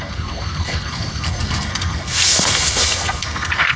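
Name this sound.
siren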